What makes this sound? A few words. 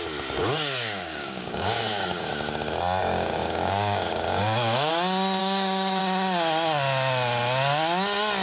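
chainsaw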